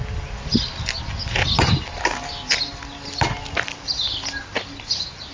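A basketball bouncing on an asphalt court: sharp bounces, the two loudest about one and a half and three seconds in, with lighter knocks between.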